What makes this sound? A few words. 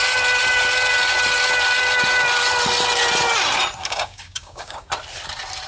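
clockwork toy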